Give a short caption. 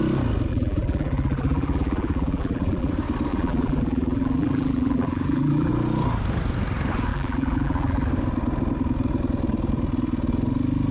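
Yamaha WR450F's single-cylinder four-stroke engine running under way.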